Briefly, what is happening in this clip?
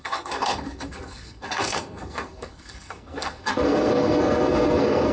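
Scattered clicks and rattles of hands handling heavy battery cables and terminal connections under a solar inverter.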